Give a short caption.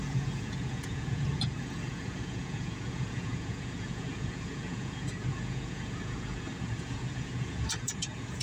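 Low, steady hum of a vehicle heard from inside a car cabin.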